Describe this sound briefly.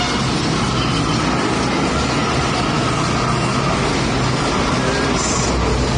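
Light-rail trains running at a station platform, a steady rumble throughout.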